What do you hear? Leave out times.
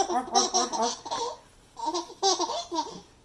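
A baby laughing in several bursts, with short pauses between them.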